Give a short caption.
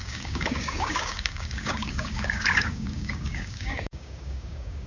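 Kayak paddle strokes dipping and splashing in calm water, with light sloshing around the hull.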